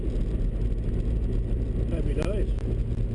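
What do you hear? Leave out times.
Steady low drone of a vehicle's engine and road noise, heard from inside the cab, with a few snatches of a man's voice.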